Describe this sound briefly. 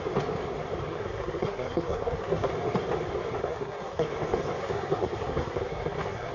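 Train running along the track: a steady rumble with continual small rattles and clicks from the wheels and carriages.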